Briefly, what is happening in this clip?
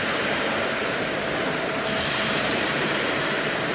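Apple-processing line running: conveyors and machine motors keep up a steady mechanical din with a thin constant whine, under a dense clatter of apples rolling and knocking along the conveyor.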